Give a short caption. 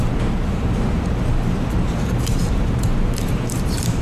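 Masking tape handled by fingers on a wooden board, peeled up and pressed down to hold a wire: scattered small crinkles and clicks over a steady low hum.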